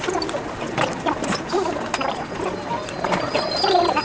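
Metal spoons clinking and scraping in bowls of kakigori (shaved ice), with a few sharp clicks, under low talk.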